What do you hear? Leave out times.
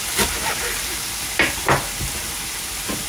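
Food sizzling in a frying pan under a few sharp knife strokes through lettuce on a wooden cutting board.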